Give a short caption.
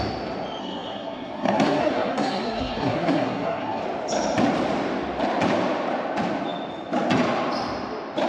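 Racquetball rally in an enclosed court: the ball cracking off racquets and walls many times, each hit echoing round the court, with short high squeaks of shoes on the wooden floor between hits.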